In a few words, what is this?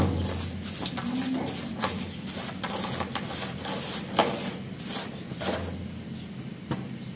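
broom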